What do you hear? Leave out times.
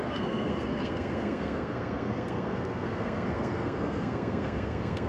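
Steady, reverberant din of a crowded cathedral interior: many visitors' distant voices and footsteps blur into one even wash with no distinct words.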